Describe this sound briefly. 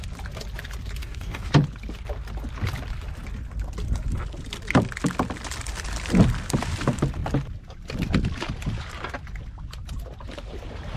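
Sea water slapping and pouring against the hull of a small fishing boat over a steady low rumble, with scattered knocks and thuds as mackerel on a hand line are swung aboard and land on the deck.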